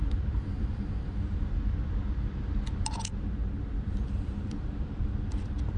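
Steady low background rumble and hum, with a few light clicks of small parts being handled about three seconds in and again near the end.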